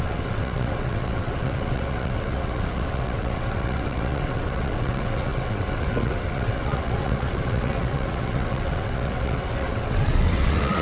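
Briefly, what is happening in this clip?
A truck-mounted well-drilling rig's engine running steadily at a low pitch.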